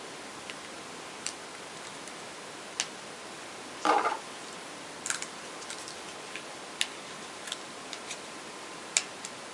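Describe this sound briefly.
Scattered small clicks and taps of plastic parts being handled while a battery holder is fitted to an acrylic robot-car chassis.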